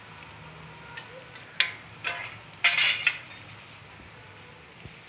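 A steel ladle clinking and scraping against a metal pan of poha: a run of sharp clinks in the middle, the loudest cluster about two and a half seconds in, and one more near the end.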